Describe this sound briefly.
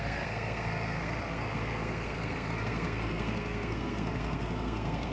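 Mahindra Arjun 555 DI tractor's diesel engine running under load while driving an 8-foot Fieldking rotavator, its blades churning the soil.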